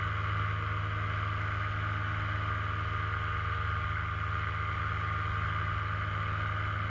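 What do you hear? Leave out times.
Paramotor engine and propeller running steadily in flight, at an even, unchanging pitch.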